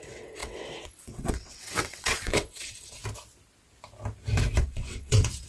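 Cardstock being folded and burnished flat with a bone folder on a tabletop: intermittent rustling and rubbing of the paper, with a brief quiet spell past the middle.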